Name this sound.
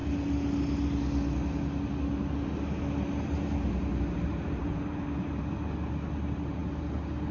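truck engine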